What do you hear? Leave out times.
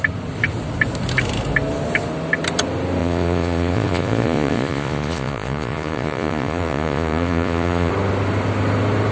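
Car engine and tyre noise heard from inside the cabin.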